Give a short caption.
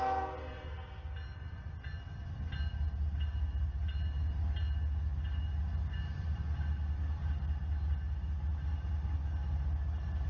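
Diesel freight locomotive air horn sounding three blasts.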